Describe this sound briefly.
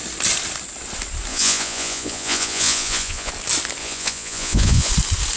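Resam (iron fern) thicket being trampled underfoot.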